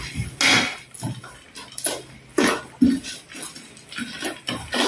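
Close-up eating sounds: fingers mixing puffed rice with ghugni on plates, and chewing, heard as a string of short, irregular crackles and clicks. The sharpest one comes about half a second in.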